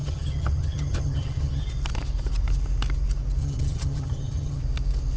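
Outdoor garden ambience: faint insect and bird calls over a steady low rumble, with scattered light clicks and taps.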